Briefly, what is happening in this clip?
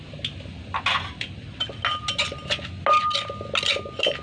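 Steel spoon and wooden pestle clinking and scraping in a clay mortar as the pounded fish and chili mixture is worked.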